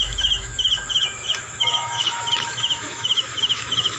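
A cricket chirping in short, rapid pulsed chirps, about two to three a second, over a steady high insect drone. There is a light knock about halfway through.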